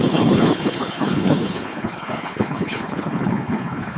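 Voices of young players and spectators calling out across a football pitch, with a few sharp rising shouts.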